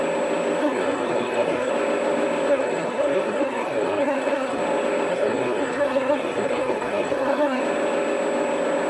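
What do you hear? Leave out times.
A sound module in an RC model Yak-12 plays a simulated aircraft engine running steadily through its small speaker, a steady droning note.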